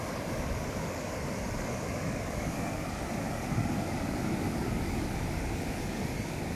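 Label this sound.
ocean surf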